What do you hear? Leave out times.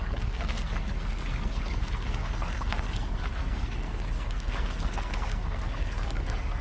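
Double-bladed kayak paddle dipping and pulling through calm water, with water splashing and trickling off the blades as the kayak is paddled steadily along.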